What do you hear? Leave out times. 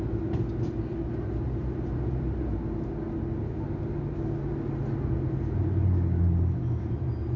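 Double-decker bus running along the road, heard from the upper deck: a steady whine over a low engine and road rumble that shifts as the bus changes speed.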